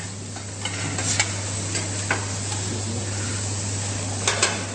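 Metal spatula clicking and scraping on a flat steel teppan griddle as fried rice is worked and portioned, a handful of sharp clicks, two close together near the end. Under it, fried rice sizzling faintly on the hot plate and a steady low hum.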